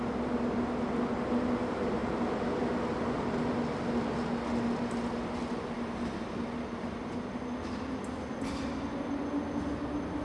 Legnica, Polska - birds vs train
Legnica, Poland, 10 October 2014